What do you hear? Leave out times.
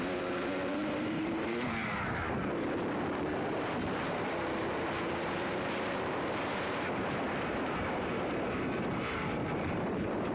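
Suzuki RM125 two-stroke dirt bike engine under way.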